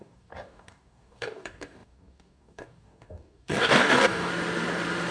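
Electric countertop blender switched on about two-thirds of the way in, its motor running steadily as it purées raw carrot chunks. A few light knocks come before it starts.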